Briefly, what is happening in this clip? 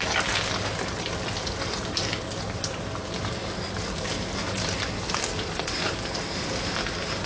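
Wet water slime full of Orbeez water beads being squeezed and pressed by hand, giving quick sticky squelching clicks and pops.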